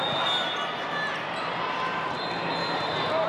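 Busy sports-hall din during volleyball play: many voices chattering and calling over the sound of balls being struck and bouncing, with short high squeaks.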